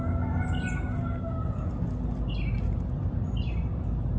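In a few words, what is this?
birds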